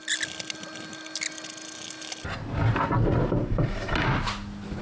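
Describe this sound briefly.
Hand screwdriver driving screws into hinges on a wooden cabinet, with scattered sharp wooden knocks and clicks as the parts and the panel are handled.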